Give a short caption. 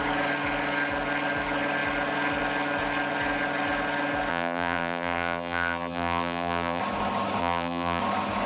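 Benchtop milling machine running, its face mill cutting across the top of a metal workpiece held in a vise. It makes a steady motor and gear whine whose tones change a few times as the cut goes on.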